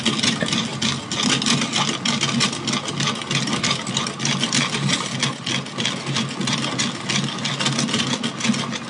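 A utensil stirring thick marinade in a bowl, scraping and clicking against the bowl several times a second, with undissolved sugar grating in the mixture. A steady low hum runs underneath.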